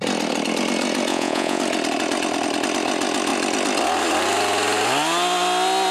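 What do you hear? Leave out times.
Husqvarna 450 Rancher two-stroke chainsaw running and cutting through a maple log.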